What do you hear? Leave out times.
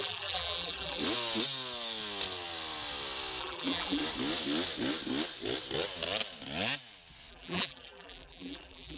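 1998 Yamaha YZ250's single-cylinder two-stroke engine, jetted rich, revved up and let fall back again and again.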